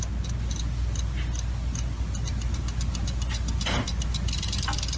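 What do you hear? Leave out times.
A cat pawing at a small clear fish tank: scattered light taps and clicks of paw and claws on the tank.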